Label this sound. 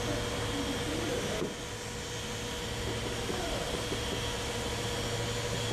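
power drill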